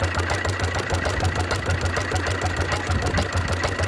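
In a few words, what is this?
stationary engine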